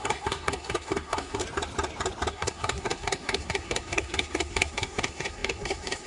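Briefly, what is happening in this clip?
John Deere A two-cylinder engine running steadily under load, driving a Baker fan through a flat belt from its belt pulley. It has the even popping exhaust beat of a two-cylinder Deere.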